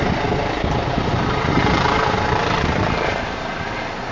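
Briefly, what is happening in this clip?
Helicopter flying low close by, its rotor and engine running steadily.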